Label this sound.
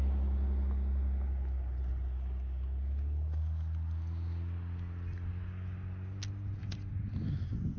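vehicle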